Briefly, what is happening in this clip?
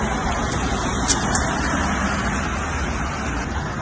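Street traffic noise: a steady, low rumble of passing cars.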